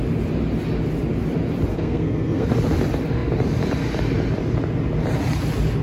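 Steady low rumbling handling noise from a phone microphone held against a cloth hospital gown.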